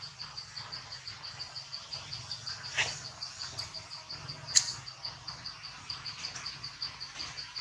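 Insect chirping in a steady, high-pitched pulse, about five chirps a second, with two short sharp clicks about two and a half and four and a half seconds in.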